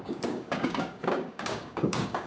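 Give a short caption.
Floor demolition work.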